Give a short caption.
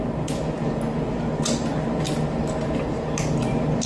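Close-miked mouth sounds of eating loaded nachos: sharp, crisp clicks and smacks from chewing and licking fingers, about eight of them spread through, over a steady low hum.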